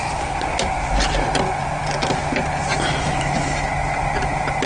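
Light clicks and taps of 3D-printed plastic stand pieces being handled and fitted together on a wooden table: a few scattered clicks, with a louder double click near the end, over a faint steady hum.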